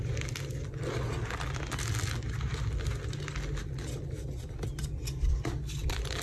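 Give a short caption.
Dyed gym chalk crushed and crumbled in bare hands: soft, crunchy breaking with frequent sharp cracks as chunks snap apart.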